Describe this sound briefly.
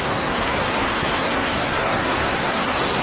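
Steady rain: an even hiss with faint scattered ticks, unchanging throughout.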